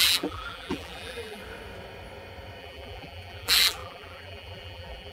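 Two short breaths through the nose close to the microphone, about three and a half seconds apart, with a few faint clicks between them.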